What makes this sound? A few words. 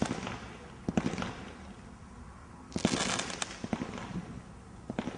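roman candle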